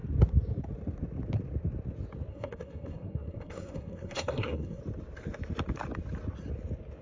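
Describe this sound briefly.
Handling noises of unboxing earbuds: scattered clicks, taps and scrapes of a plastic charging case and white cardboard box and inserts.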